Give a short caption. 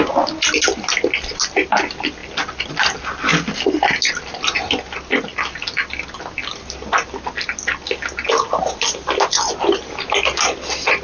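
Close-miked eating sounds of two people chewing mouthfuls of Korean snack food: an irregular run of wet clicks and smacks.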